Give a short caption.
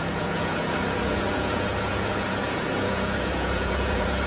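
1997 Mazda Scrum kei truck's small three-cylinder engine idling steadily.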